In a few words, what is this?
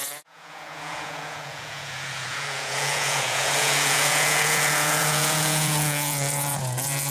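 rally car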